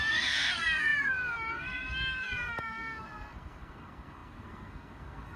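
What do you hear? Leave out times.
Domestic cats squaring off nose to nose.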